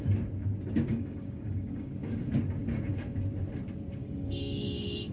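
Kobelco SK330-10 crawler excavator's diesel engine running steadily under load, heard from the cab, with rock clunking into a dump truck's steel bed several times as the bucket unloads. A brief high-pitched tone sounds for under a second near the end.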